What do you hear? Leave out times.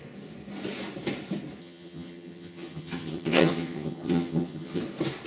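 Cardboard laptop shipping box being handled and opened: a tear strip pulled, the box stood on end and its top flaps pried open, with a string of cardboard scrapes, rips and knocks.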